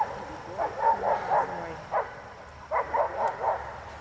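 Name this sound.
dog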